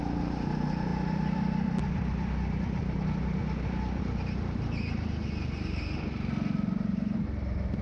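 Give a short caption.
Go-kart running at speed around a track, its engine note rising and falling with the throttle through the corners.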